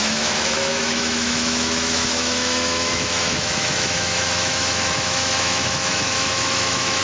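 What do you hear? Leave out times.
Motorboat engine running.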